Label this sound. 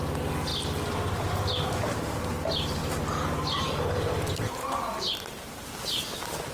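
kindling fire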